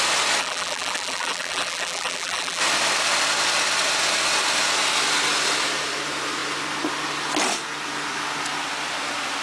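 Ford Ranger's 2.3-litre Duratec four-cylinder engine idling steadily and smoothly, like a sewing machine. It gets quieter about five and a half seconds in, and a single short thump comes about seven and a half seconds in.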